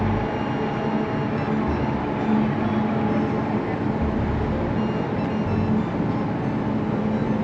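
Steady hum of high-speed electric trainsets standing at a station platform, their on-board equipment running, with a few constant tones.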